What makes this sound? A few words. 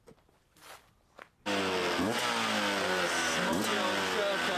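motorcycle engine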